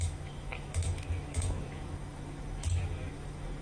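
Four faint, sharp clicks from computer input while working a charting program, irregularly spaced.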